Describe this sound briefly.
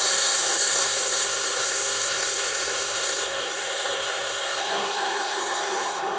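Electric motors and plastic gearboxes of a Huina radio-controlled wheel excavator whining and grinding as the boom, arm and bucket move, with brief pauses between movements.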